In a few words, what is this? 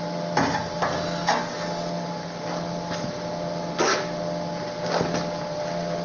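bench vise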